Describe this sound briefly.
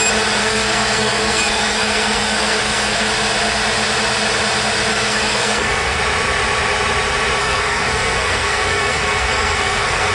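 A Creality 3D printer switched on with a click.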